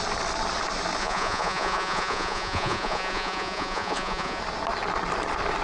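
Lectric e-bike tyres rolling over a bumpy unpaved dirt road: a steady crunching hiss with scattered small clicks and rattles, and one sharper knock about four and a half seconds in.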